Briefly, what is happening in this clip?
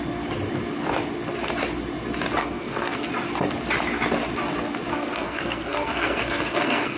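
Hands handling a cardboard box and plastic parts packaging on a desk: scattered clicks, knocks and rustles at uneven intervals.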